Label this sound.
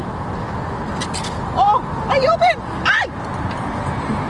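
traffic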